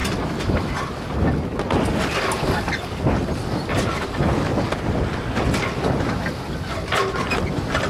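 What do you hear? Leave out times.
Wind buffeting the microphone on a small boat over open water, an uneven rushing noise with scattered brief gusts and knocks.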